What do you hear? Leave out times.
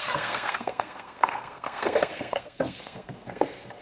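Cardboard and paper rustling and scraping as a watch box is unpacked and its inner box slid out of the sleeve.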